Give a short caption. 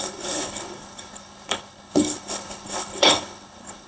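Ridged wooden rolling pin rolling out dough on a smooth countertop: a faint rubbing and rasping, broken by about six sharp knocks.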